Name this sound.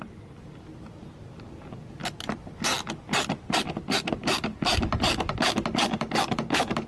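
plastic trim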